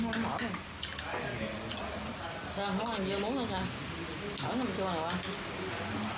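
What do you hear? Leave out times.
Chopsticks, spoons and forks clinking and tapping against ceramic bowls and plates as people eat, a scatter of short sharp clicks, with brief low voices in between.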